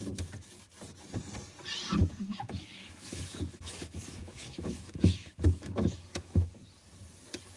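A cloth wiping a refrigerator's glass shelf: rubbing strokes across the glass, with a series of light knocks and a few sharper thumps in the second half.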